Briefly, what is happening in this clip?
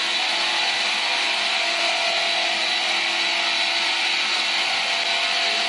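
Horizontal band sawmill blade cutting lengthwise through a large squared log: a steady, high-pitched sawing hiss.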